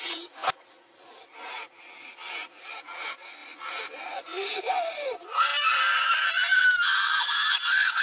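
Sound played in reverse: a few sharp knocks, then a run of rasping, rubbing strokes, then from about three-quarters of the way in a child's loud, high scream with a wavering pitch, played backward.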